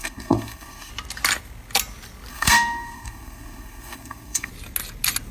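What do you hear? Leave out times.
Clicks and snaps of a Konica Pearl folding camera being opened and worked by hand.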